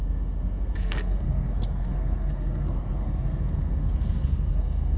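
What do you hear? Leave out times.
Steady low road and engine rumble inside the cabin of a moving car.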